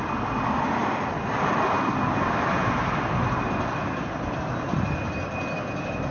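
A 10¼-inch gauge miniature steam locomotive and its carriages approaching on the track: a steady, noisy running sound that grows louder from about one and a half seconds in, with a thin steady high tone throughout.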